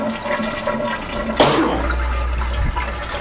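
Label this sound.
water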